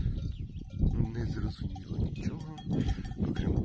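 Cows grazing right up close: grass torn and chewed near the microphone, with a cowbell clanking now and then.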